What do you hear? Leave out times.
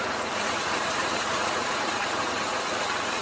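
Gravity-feed paint spray gun hissing steadily as it sprays paint onto a motorcycle frame, with an air compressor running underneath.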